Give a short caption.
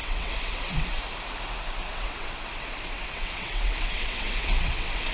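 Whitewater rapids rushing and churning around a stand-up paddleboard, a loud, steady roar of turbulent water. A fluttering low rumble of wind buffeting the microphone runs underneath.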